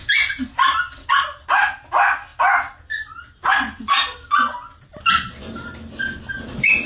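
A dog barking: a quick run of about six barks, a short pause, three more, and a single bark near the end.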